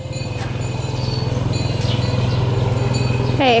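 A steady low hum with a fast, even pulse and a few faint high chirps above it; a woman starts speaking near the end.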